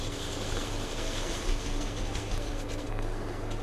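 A wide 2½-inch paint brush scrubbing and swirling over a canvas, blending wet oil paint: a steady soft scratchy rubbing.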